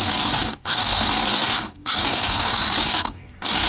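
AK-pattern airsoft replica rifle firing full-auto in four long bursts of rapid, evenly spaced shots, the last burst starting near the end.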